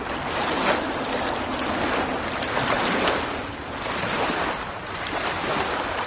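Small waves lapping and washing onto a sandy shoreline, swelling and easing every second or two.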